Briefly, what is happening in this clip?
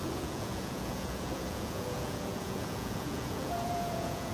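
Loud, steady rush of cascading water from a waterfall, even and unbroken, with faint short tones over it.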